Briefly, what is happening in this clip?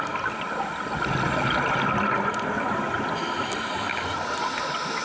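Scuba diver's regulator breathing heard underwater.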